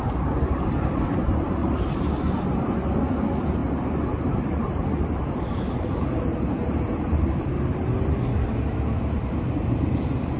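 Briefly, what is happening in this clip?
Steady open-air ambience: an even, low rumble with a thin, high, steady tone running above it.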